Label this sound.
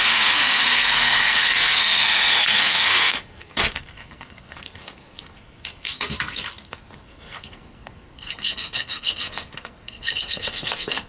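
drill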